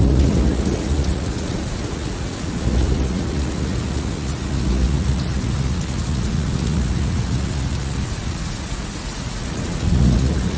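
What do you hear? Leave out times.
Thunderstorm: steady rain with several long rumbles of thunder that swell and fade.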